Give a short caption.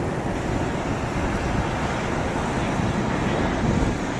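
Boeing 737-800's CFM56 jet engines heard from a distance on final approach.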